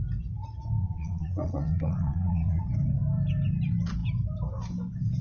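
Chickens making short, soft calls, over a steady low hum and scattered clicks and knocks.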